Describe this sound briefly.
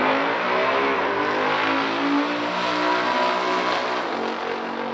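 Two big-block V8 drag cars, a Chevrolet Corvette L88 427 and a Dodge Coronet R/T 426 Hemi, both with three-speed automatics.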